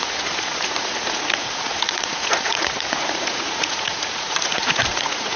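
Steady rain falling in the forest, with many sharp ticks scattered through it and a soft low thump a little before the end.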